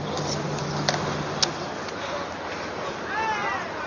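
One short, high-pitched call near the end, rising then falling in pitch, over faint background ambience with a low steady hum in the first second and a half. It is most likely an animal's cry.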